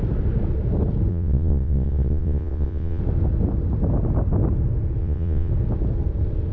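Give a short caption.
Wind buffeting the microphone of a bicycle-mounted GoPro Hero 10 while riding, a steady low rumble. Vehicles pass several times, each a swelling and fading hiss.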